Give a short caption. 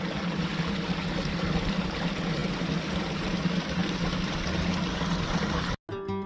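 River water running, a steady rushing with a low steady hum beneath it.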